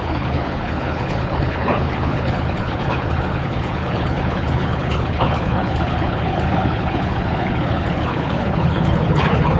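Crawler water well drilling rig running while it drills, a steady low engine drone with a rapid even pulse. It grows somewhat louder about eight and a half seconds in.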